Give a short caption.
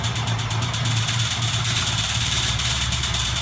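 Home-built ornithopter mechanism running, driven by a 24 V electric motor and crankshaft: a steady mechanical hum with a thin high whine and scattered light clicks.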